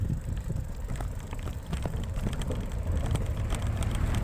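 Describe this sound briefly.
Mountain bike rattling and knocking over a rocky trail, with wind rumbling on the microphone.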